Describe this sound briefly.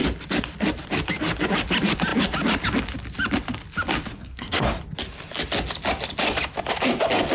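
Knife cutting through cabbage on a wooden chopping board in long runs of rapid, crisp strokes.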